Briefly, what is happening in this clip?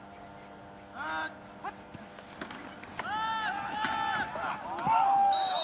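Shouting and cheering voices of players and spectators, coming in bursts, with scattered short claps or thuds.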